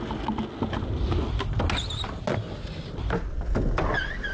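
Skateboard wheels rolling over rough concrete, with sharp clacks of the board and trucks hitting as the skater pushes and rides onto a low wooden box to grind it. Brief high squeals about two seconds in and again near the end.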